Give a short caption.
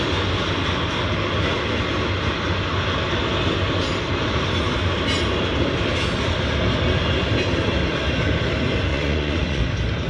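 Norfolk Southern rail train's flatcars, loaded with new rail, rolling past at close range: a steady rumble and rattle of steel wheels on the track.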